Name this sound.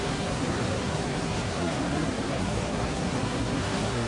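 ocean waves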